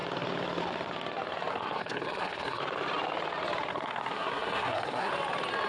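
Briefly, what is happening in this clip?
Light turbine helicopter running steadily with a constant rotor chop as it hovers low over a grass field and settles down to land.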